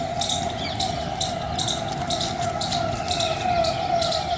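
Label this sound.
bird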